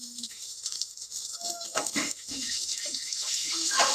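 Water running steadily, with a few short knocks.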